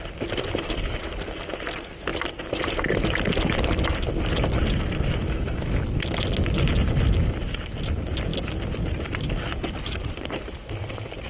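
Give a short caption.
Mountain bike rolling down a loose, rocky stone track: tyres crunching over stones and the frame and parts rattling, with a few sharp knocks.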